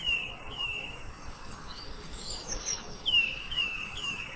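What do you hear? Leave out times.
Several songbirds singing at once: a chorus of chirps and quick runs of repeated notes, with a couple of short lulls.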